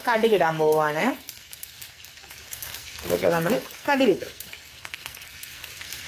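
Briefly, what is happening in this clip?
Coconut oil heating in a pot, sizzling and crackling steadily as it bubbles.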